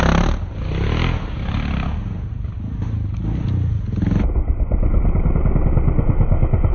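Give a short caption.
Racing quad (ATV) engines revving hard as riders pass one after another on a dirt track, the engine note rising and falling as the throttle opens and closes.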